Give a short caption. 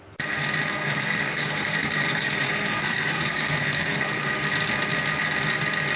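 Electric blender motor running at a steady speed, blending falsa berries with ice and water into juice.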